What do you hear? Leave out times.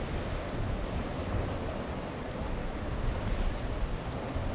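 Choppy inlet water and surf washing around the boats, with wind buffeting the microphone and a low rumble underneath; boat motors run faintly in the mix.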